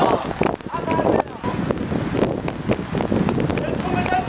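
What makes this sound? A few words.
applause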